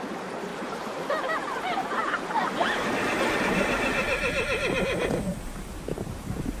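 Water rushing along a channel, then a horse whinnying with a long quavering call from about three to five seconds in, followed by soft hoofbeats of horses running over grass.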